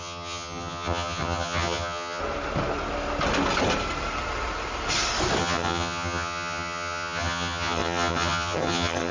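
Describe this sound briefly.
Garbage truck's hydraulic arm lifting and emptying a dumpster: a steady whine under a run of metal clangs and bangs.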